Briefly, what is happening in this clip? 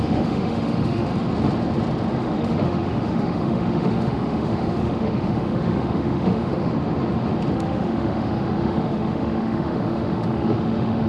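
Steady cabin noise of a truck driving on a rain-soaked highway: tyres hissing on the wet road over a low engine and road drone.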